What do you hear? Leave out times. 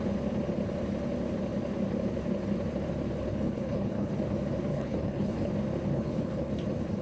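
Caterpillar C13 ACERT diesel engine of a NABI 40-SFW transit bus idling steadily, heard from on board the bus.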